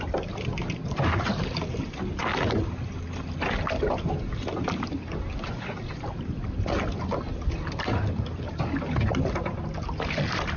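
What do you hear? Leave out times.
Lake water lapping and sloshing right at the microphone, with irregular splashes as people wade through it.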